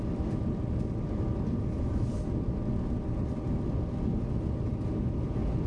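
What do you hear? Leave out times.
Steady drone of a SeaBus passenger ferry's engines heard aboard while under way, a deep rumble with a constant layered hum above it.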